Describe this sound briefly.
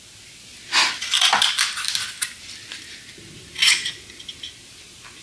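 Vegetable peeler scraping the skin off a raw butternut squash, quiet short strokes that come in irregular runs with brief pauses between.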